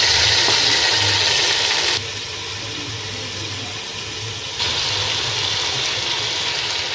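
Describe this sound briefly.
Food sizzling as it fries in oil in a cooking pot while it is stirred.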